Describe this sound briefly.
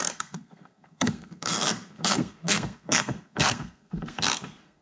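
Screwdriver turned by hand, driving a screw into the winglet on a C7 Corvette's front splitter.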